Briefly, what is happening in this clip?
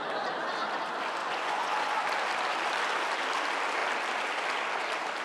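Audience applauding.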